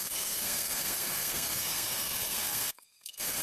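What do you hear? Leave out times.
A 1.5-inch diamond-coated hole saw grinding through aquarium glass under a flow of water.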